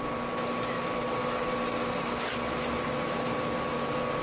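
Steady machine hum made of a few constant tones, with one faint tick about two and a half seconds in.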